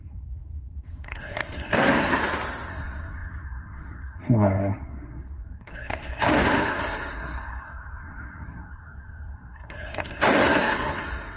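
Champion WheelyBird 2.0 clay target thrower dry-fired three times, about four seconds apart. Each time a short whir comes just before a loud sharp metallic clack of the throwing arm, with a ringing that dies away over a couple of seconds.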